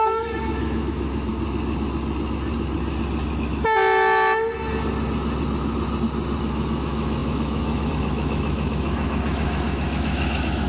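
Pakistan Railways ZCU-30 diesel-electric locomotive running steadily as it moves along the track, its horn sounding twice: the tail of one blast just at the start and a second blast, about a second long, about four seconds in.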